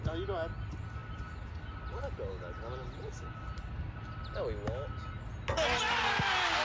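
A football struck with sharp thumps near the end, the second the loudest, over a steady low rumble and faint distant shouts, with a loud shout just before the thumps.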